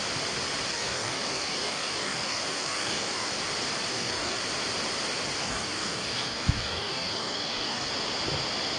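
Rushing river water, a steady loud hiss with no rhythm that cuts off abruptly near the end.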